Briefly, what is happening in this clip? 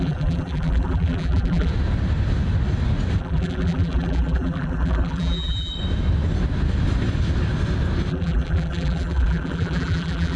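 Freight cars, covered hoppers and tank cars, rolling past steadily with a continuous low rumble of steel wheels on rail.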